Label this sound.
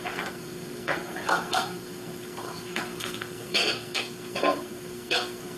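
kitchenware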